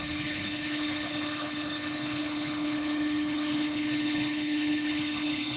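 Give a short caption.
A 1325 CNC router's spindle running at speed while its bit routes grooves into a wooden door panel. It makes a steady whine with cutting noise, swelling louder several times as the bit moves along the pattern.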